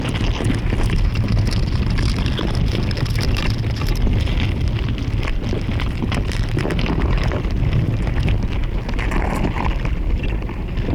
Wyspa Sobieszewska, Gdańsk, Poland - Mrowisko
Mrowisko / Stołówka Drogowiec - mikrofony kontaktowe.
15 August 2015, ~15:00